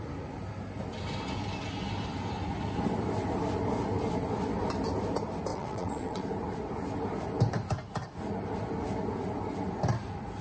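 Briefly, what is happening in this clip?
Metal ladle and spatula scraping and clanking against a wok as stir-fried rice noodles are tossed, over the steady noise of a gas wok burner.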